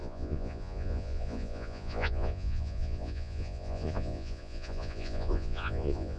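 Water heard from underwater: a steady low hum with faint gurgles and scattered small clicks.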